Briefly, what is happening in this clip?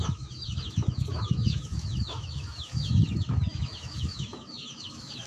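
Chickens clucking over a constant fast, high-pitched chirping.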